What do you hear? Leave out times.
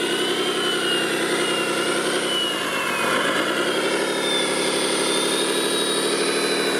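Radio-controlled Komatsu WA600-6 model wheel loader running: a steady engine-like drone that dips and picks up again with the throttle, over a thin high whine that glides up and down as it drives.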